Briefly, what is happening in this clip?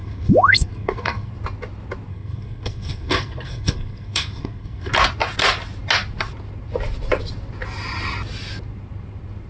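Scattered plastic clicks, taps and knocks as a gaming laptop's bottom cover is fitted and the laptop is handled and turned over.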